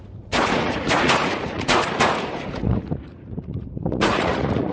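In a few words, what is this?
shotgun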